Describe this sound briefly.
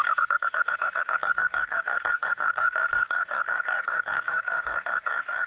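Asian common toad giving its long, rapid pulsed trill at a steady pitch, the male's call for a mate.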